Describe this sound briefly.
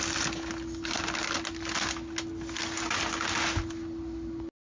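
Crinkling and crackling of a foil-lined potato chip bag as a plastic GripStic bag clip is slid over its folded, creased top.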